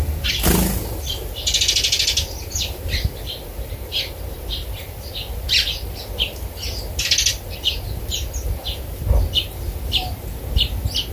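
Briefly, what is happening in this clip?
A small bird chirping over and over.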